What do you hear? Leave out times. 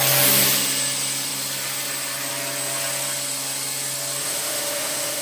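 Align T-Rex 250 electric RC helicopter hovering, its motor and rotor giving a steady whine and hum.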